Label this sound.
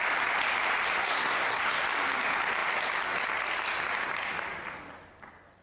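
audience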